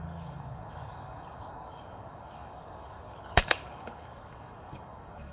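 A single shot from an Air Arms Ultimate Sporter pre-charged air rifle about three and a half seconds in: a sharp crack, then a second, quieter crack a fraction of a second later. It is the shot that knocks a grey squirrel off a feeder in a clean kill. Faint birdsong behind.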